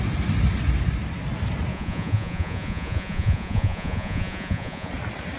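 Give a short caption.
Wind buffeting the microphone, a continuous unsteady low rumble with a faint hiss over it.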